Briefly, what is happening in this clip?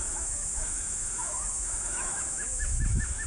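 Outdoor bush ambience: a steady high-pitched insect drone.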